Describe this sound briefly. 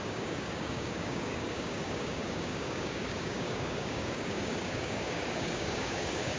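Water let out through a dam gate rushing and cascading over rocks in a white-water channel: a loud, steady rush with no break.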